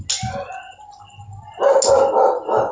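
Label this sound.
dog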